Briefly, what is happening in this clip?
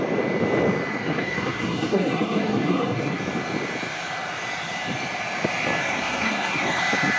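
McDonnell Douglas MD-83 jet taxiing, its two tail-mounted Pratt & Whitney JT8D turbofans at low taxi power.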